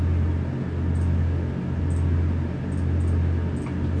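A few faint computer-mouse clicks over a steady low hum that swells and dips about once a second.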